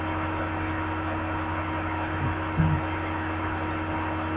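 Steady electrical hum over a faint hiss, with one short low sound about two and a half seconds in.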